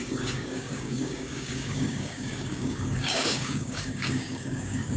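Green bell peppers and sausage frying in a wok over a portable gas burner: a steady hiss with a low hum, and a few short shakes of a seasoning bottle a little after three seconds in.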